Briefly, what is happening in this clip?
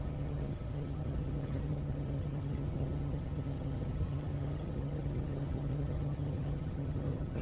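Diesel locomotive engine running steadily under way, heard close to its exhaust stack, a deep even drone.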